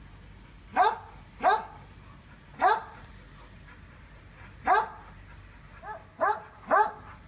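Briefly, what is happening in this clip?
A dog barking at a monitor lizard: about a dozen short, loud single barks at uneven intervals, some in quick pairs.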